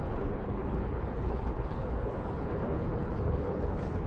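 Wind buffeting the microphone: a steady, loud low rumble with no distinct events.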